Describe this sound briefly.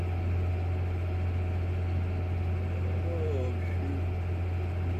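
Farm tractor engine running steadily at a constant speed with a deep, even hum, heard from the driver's seat as the tractor drives across the field.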